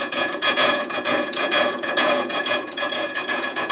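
Metal bar held against a treadle-turned sandstone grindstone, scraping harshly with a rapid rattling chatter as its square-ground end cuts down the bumps of the out-of-true wheel.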